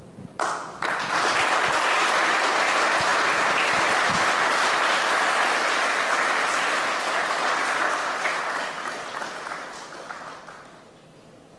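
An audience applauding: the clapping starts about half a second in, holds steady, then slowly dies away near the end.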